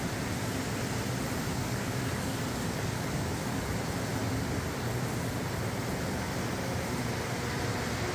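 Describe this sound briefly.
An MR-73 rubber-tyred metro train rolls steadily past at the platform edge.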